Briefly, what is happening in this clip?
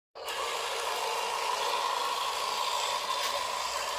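Electric drive motor and gears of a Huina RC dump truck whirring as it drives.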